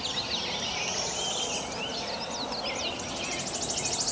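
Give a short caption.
Outdoor ambience of birds and insects.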